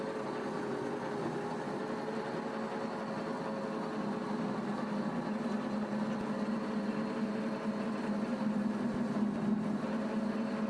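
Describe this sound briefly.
Electric animal feed crumbler running steadily under load while it crushes feed, giving a loud, even machine hum with a few held tones.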